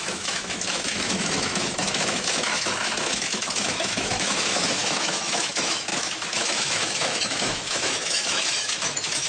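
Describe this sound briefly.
Industrial twin-shaft shredder's cutter discs tearing through an inkjet all-in-one printer: continuous loud cracking and crunching of the plastic housing.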